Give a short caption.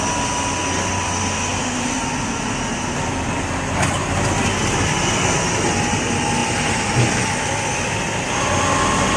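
Diesel engine and hydraulics of a rail track-laying machine running steadily.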